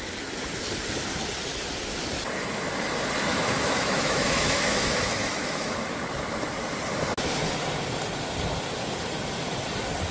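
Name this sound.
waves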